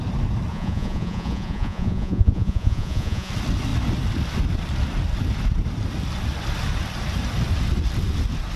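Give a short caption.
Combines running in standing corn: the engine and threshing machinery of a 1962 Gleaner A combine harvesting corn.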